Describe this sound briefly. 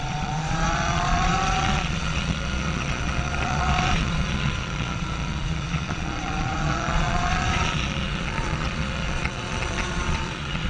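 Kawasaki Z750 inline-four engine heard onboard while riding.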